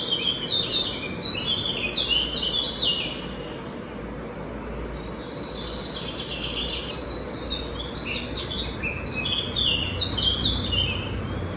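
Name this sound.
bird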